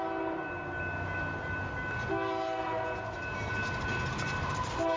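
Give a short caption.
Nathan Airchime K5HL (third generation) five-chime locomotive air horn sounding a chord in a series of short and long blasts.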